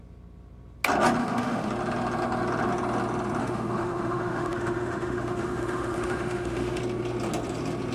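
Drill press switched on about half a second in, then running steadily with its motor hum, ready to drill the tap hole for a swivel stud in a shotgun barrel.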